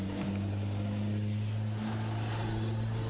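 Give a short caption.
Suzuki Katana motorcycle's inline-four engine running steadily under way.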